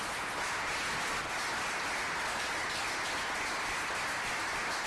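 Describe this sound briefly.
Small audience applauding steadily.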